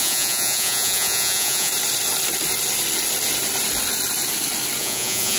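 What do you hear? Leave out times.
Breaded chicken pieces deep-frying in a pot of hot oil: a steady sizzle of bubbling oil.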